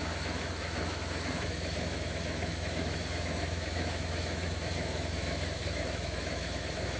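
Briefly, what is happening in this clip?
Steady, unchanging mechanical hum of dairy-barn machinery: a strong low drone with a hiss above it, typical of an electric motor such as a milking system's vacuum pump or barn fans.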